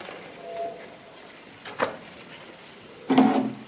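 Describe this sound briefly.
Paper handling: a booklet and a thin manual shuffled and their pages turned, in a series of short soft rustles and knocks.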